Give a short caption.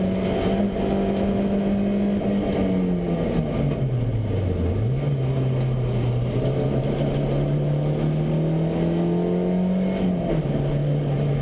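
Race car engine heard from inside the cockpit, running at high, steady revs.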